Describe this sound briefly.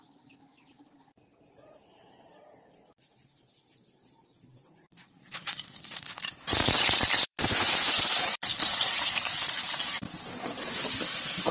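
Vegetables cooking in a hot wok.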